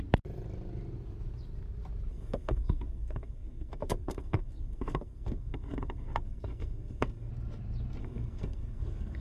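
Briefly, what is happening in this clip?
Scattered clicks and knocks of a screwdriver and plastic trim as screws are worked out of a car's dashboard panel, with a few sharp, loud taps among them, over a steady low rumble.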